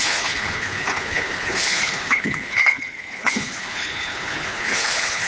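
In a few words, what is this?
bottling machine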